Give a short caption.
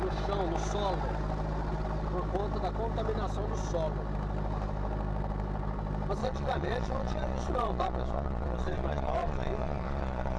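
Steady drone of a truck's engine heard inside the cab while cruising, with a man's voice talking over it.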